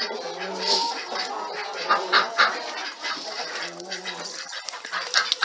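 A flock of chickens, hens and roosters, clucking, with many short, sharp calls throughout and a couple of longer, lower calls.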